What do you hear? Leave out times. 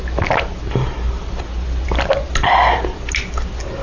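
Close-miked slurping of spicy seafood jjamppong broth sipped from a plastic ladle, in three separate slurps, with short clicks in between.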